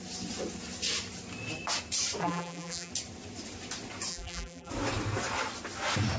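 Scattered light rustles and small knocks over a low steady hum, with a sharper thump about six seconds in.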